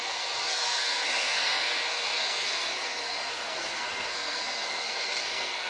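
Boeing 737-400 jet airliner's CFM56 turbofan engines roaring during the landing roll-out. The roar swells about a second in, then eases back to a steady level.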